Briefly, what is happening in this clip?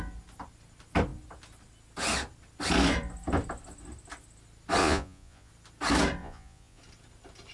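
About seven loud, separate knocks and clunks as equipment is handled and positioned against a plywood mounting board.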